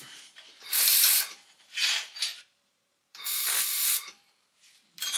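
Handheld laser welder welding sheet metal in short passes: five separate bursts of hissing sound, each about half a second to a second long, with quiet gaps between them.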